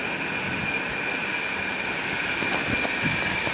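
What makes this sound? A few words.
jet airliner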